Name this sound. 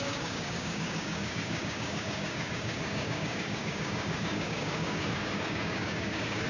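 train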